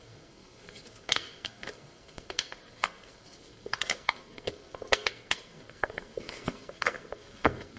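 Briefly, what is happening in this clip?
Paper butter wrapper crinkling and rustling in a run of sharp, irregular clicks as a block of butter is taken from its carton and unwrapped.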